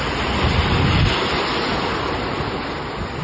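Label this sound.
sea waves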